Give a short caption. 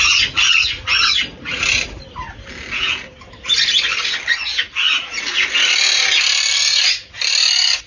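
A mixed flock of captive parrots and parakeets calling: loud, shrill calls one after another with only short breaks.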